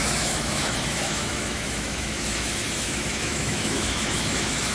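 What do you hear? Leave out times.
Automatic car wash tunnel equipment running: a steady mechanical noise with a low hum and a hissing spray.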